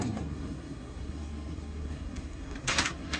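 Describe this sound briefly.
A fishing boat's engine running steadily with an even hum, while a fine-mesh net is hauled aboard by hand, giving a few short swishing rustles.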